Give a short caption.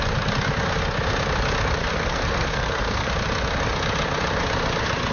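Vintage farm tractor engine running steadily and loudly close by.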